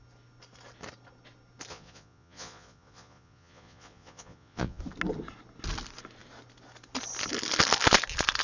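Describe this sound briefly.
Trading-card pack's foil wrapper being torn open and crinkled.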